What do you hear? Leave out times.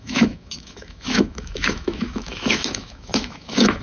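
Hands squeezing, folding and pressing a large ball of thick, glossy slime mixed with makeup and glitter, giving a stream of short, irregular crackles and pops as trapped air bursts.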